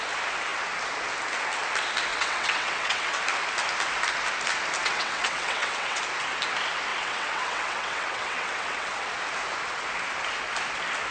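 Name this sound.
audience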